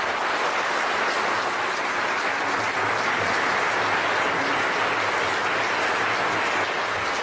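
Conference audience applauding steadily in a large hall, a dense even clapping that runs on without let-up and is cut off suddenly just after the end.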